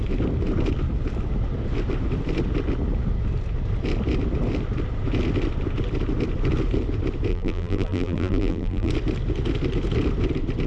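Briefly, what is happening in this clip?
Wind buffeting the microphone of a camera riding on a moving bicycle, mixed with tyre and road noise: a steady, deep rushing sound with many small rattles and ticks.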